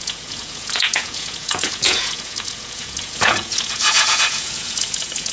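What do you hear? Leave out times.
Buttered sandwich frying in a pan: a steady sizzle, with a dozen or so sharp clicks and knocks of utensils scattered through.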